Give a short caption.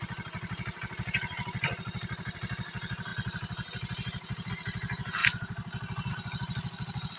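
A small engine idling steadily, a fast, even putter that runs on without change, with a couple of faint clicks.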